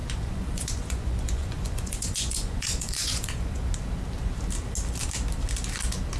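Protective plastic film being peeled off a new graphics card: an uneven string of short crackles and crinkles, busiest around the middle.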